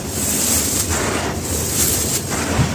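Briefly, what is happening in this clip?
Hands crunching and crumbling dry crushed stone and grey powder, scooping handfuls and letting the grit pour back down. It is a continuous gritty crunch and hiss that swells with each handful.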